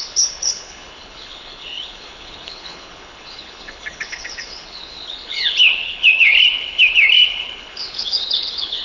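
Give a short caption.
Songbirds singing.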